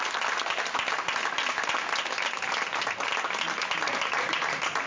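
A small crowd applauding, many hands clapping steadily at once.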